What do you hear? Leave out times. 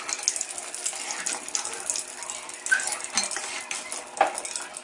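Battered chicken strips frying in hot oil in an aluminium kadai: a steady, faint sizzling hiss with fine crackles as the pieces are lifted out.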